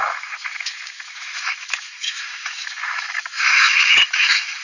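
Snow shovels scraping and digging in packed snow, with a sharp knock about two seconds in and another, louder one about four seconds in.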